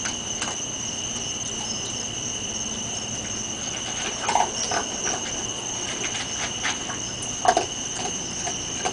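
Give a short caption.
Steady, high-pitched trilling of night insects, with scattered short clicks and crunches as a raccoon chews and picks food scraps off a plate.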